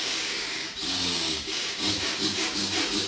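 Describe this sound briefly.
Bhastrika (bellows) breathing: a man's forceful inhales and exhales through one nostril, his left, with the right nostril pressed shut.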